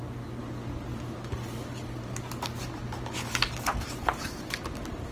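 Pages of a hardcover picture book being turned and handled: a run of short, crisp paper clicks and rustles in the second half, over a low steady hum.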